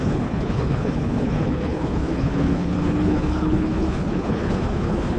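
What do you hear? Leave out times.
Wind rushing over the microphone with the wash of surf.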